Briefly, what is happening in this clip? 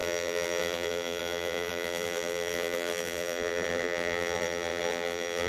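Bissell Little Green portable carpet extractor running with a steady motor whine, its hand nozzle drawn over wet carpet to suck up hot water and paint that has been liquefied again.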